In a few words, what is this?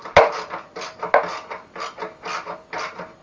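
ratchet wrench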